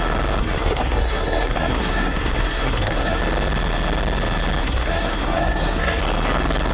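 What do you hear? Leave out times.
Tour helicopter running steadily, heard from inside the cabin: a loud low rotor thrum with steady high whining tones over it.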